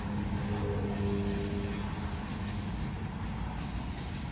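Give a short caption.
Freight train of tank cars, covered hoppers and boxcars rolling past with a steady low rumble, heard from inside a car.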